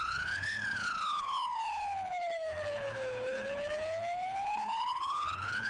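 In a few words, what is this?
siren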